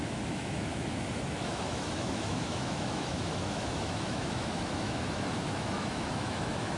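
Floodwater rushing out under the open sluice gates of a full reservoir's spillway and pouring down the concrete chute: a loud, steady, unbroken roar of water at flood discharge.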